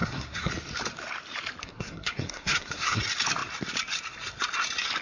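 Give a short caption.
Perforated stainless steel metal-detecting sand scoop being driven into wet beach sand and gravel, with irregular crunches, scrapes and stones knocking against the steel.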